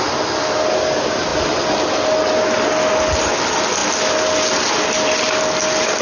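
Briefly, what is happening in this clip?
Shark Navigator upright vacuum running with a steady motor whine as its brushroll is pushed over a rug and concrete floor.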